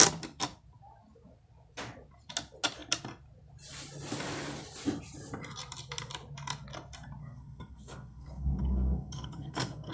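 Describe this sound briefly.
Irregular clicks, taps and knocks of a solar floodlight's metal mounting bracket and small parts being handled and fitted together by hand.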